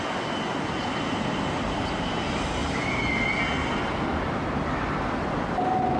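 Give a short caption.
Nankai electric train passing through the station without stopping.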